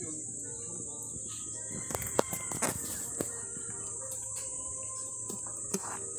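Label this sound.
rooster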